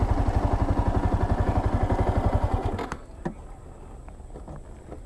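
A motorcycle engine runs at riding speed with wind and road noise. About two and a half seconds in, the sound drops off sharply to a much quieter low engine note as the throttle closes and the bike slows, with a few sharp clicks.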